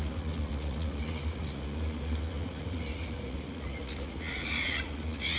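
Two harsh screeching calls from white cockatoos near the end, over a steady low rumble.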